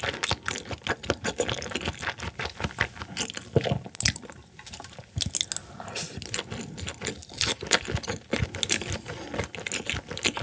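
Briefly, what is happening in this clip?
Close-miked chewing of raw horse mackerel sashimi: dense, wet, crunchy mouth clicks.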